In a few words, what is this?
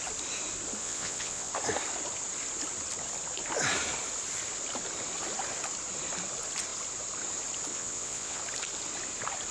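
kayak paddle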